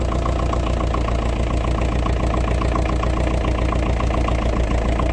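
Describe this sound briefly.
Volkswagen T25 Transporter engine idling steadily after a cold start from four months' standing. The van rolls slowly out of the garage with the engine ticking over evenly.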